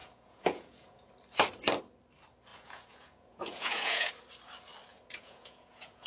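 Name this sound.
paper rustling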